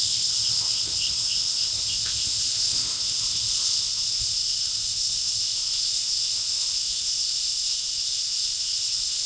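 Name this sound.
chicken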